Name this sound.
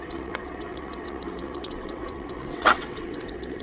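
water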